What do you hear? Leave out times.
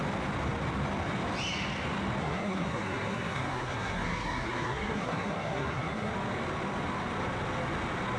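KiHa 261 series diesel train's engines running as it rolls into the platform and slows to a stop, a steady loud din.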